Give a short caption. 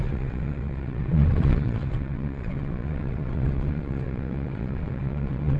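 A van's engine and tyres running on the road, heard from inside the cab as a steady low rumble.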